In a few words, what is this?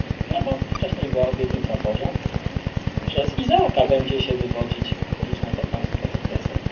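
speech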